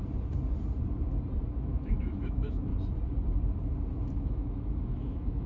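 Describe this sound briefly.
Steady low road rumble of a car being driven, engine and tyre noise heard from inside the cabin.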